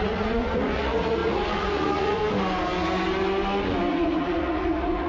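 Several supercar engines revving hard together as the cars pull away, their notes overlapping. The pitch climbs and drops back a couple of times as they shift up, then holds steadier near the end.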